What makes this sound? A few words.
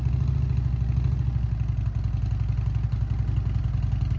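motorcycle engine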